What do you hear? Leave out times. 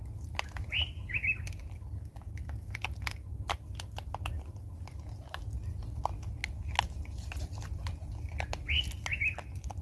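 Vervet monkeys crunching dried maize kernels: irregular sharp cracks and clicks throughout.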